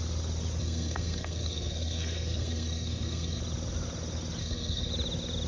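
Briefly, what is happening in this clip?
Outdoor ambience: a steady low rumble of wind on the microphone and a faint pulsing insect chirr.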